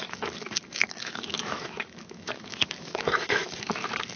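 Biting and chewing a crispy fried chicken wing coated in sticky gochujang sauce (BHC Red King), with many sharp crunches in quick succession.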